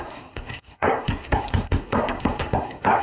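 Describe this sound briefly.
Kitchen knife chopping lime zest finely on a cutting board.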